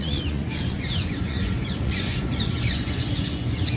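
Many birds chirping and calling at once, a dense run of short, quick, falling chirps overlapping one another, over a low steady rumble.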